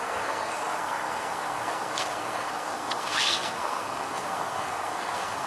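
Steady outdoor background noise with a bird's single short rising whistle about three seconds in, plus a few faint high chirps.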